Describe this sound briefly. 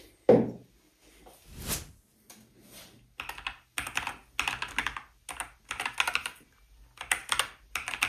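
Fingers typing on a low-profile keyboard.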